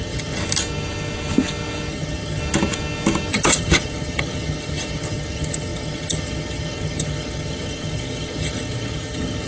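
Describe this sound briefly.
Small screwdriver and fingers working the base-plate screws of a Titanium PowerBook's metal bottom case: scattered sharp clicks and taps.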